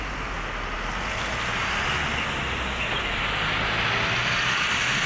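Rolls-Royce Trent XWB jet engines of an Airbus A350-900 airliner running as it rolls along the runway: a steady rushing whine that grows gradually louder.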